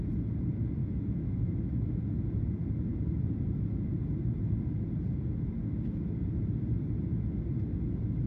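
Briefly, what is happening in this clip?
Steady cabin noise of a Boeing 737-800 in flight, heard from a window seat: the even drone of its CFM56 turbofan engines and airflow over the fuselage, deep and constant, with a faint high steady tone above it.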